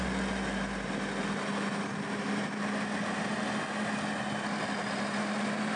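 Valtra N154 tractor engine running as the tractor drives along towing a round baler-wrapper, a steady drone that rises slightly in pitch toward the end.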